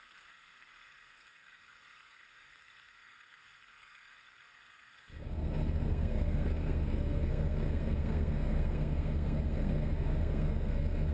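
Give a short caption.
A faint, steady rush of airflow with a low hum from the Pipistrel Virus SW 100's engine and propeller in the background.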